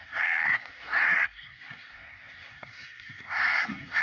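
Three harsh bird calls: two close together in the first second and a half, and one more near the end.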